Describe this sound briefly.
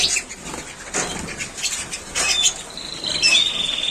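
Timbrado Español canaries singing.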